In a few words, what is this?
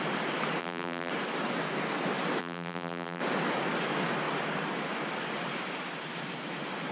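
ocean waves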